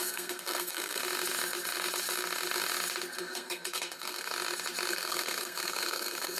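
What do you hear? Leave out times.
Wire-feed (MIG) welder arc running a continuous bead on steel plate: a steady, dense crackling sizzle, with a steady hum underneath.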